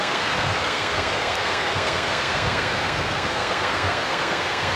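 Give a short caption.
Skógafoss waterfall: the steady, even rush of a large waterfall's falling water.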